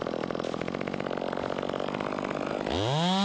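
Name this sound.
chainsaw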